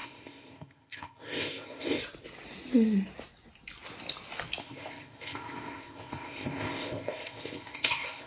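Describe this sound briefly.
Close-up eating of instant noodles: chewing, with chopsticks and a metal spoon clinking now and then against the bowl and pot.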